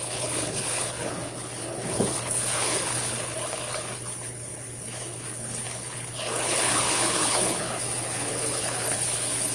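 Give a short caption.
Water from a kitchen tap running into a stainless steel sink, with a few light knocks.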